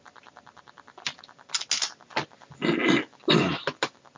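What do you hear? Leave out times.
Computer keyboard keystrokes and mouse clicks while a part name is typed in and applied.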